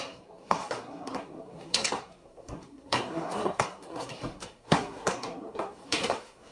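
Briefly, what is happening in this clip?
Foosball table in fast play: irregular sharp clacks and knocks of the plastic players striking the ball and the rods being slid and spun, over a steady rattle. The busy stretches are broken by a couple of brief lulls.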